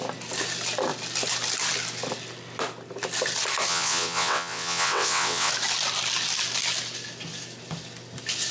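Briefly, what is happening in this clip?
Ice Cream Magic toy ice cream maker shaken hard by hand: ice and salt rattle and clatter inside the plastic ball, with sharp clinks among the steady shaking noise, as the cream mixture is churned and frozen.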